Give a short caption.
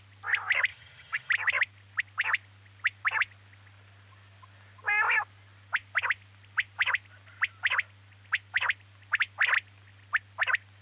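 Quail calling: short, sharp calls, often in quick runs of two or three, repeated with short irregular gaps. A steady low electrical hum runs underneath.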